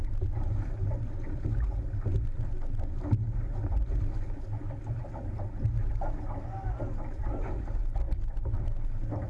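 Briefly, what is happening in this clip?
Wind buffeting the microphone with a heavy low rumble, over water rushing and splashing along the hull of a six-person outrigger canoe (OC6) being paddled hard, with scattered knocks from the paddle strokes.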